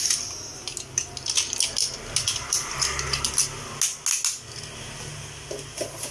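Small plastic clicks and rattles from a Beyblade top being fitted onto its blue plastic launcher and handled, with a quick cluster of sharp clicks about four seconds in and another click near the end.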